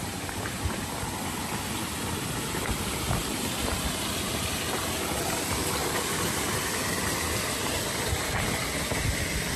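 Small waterfall: a steady rush of falling water.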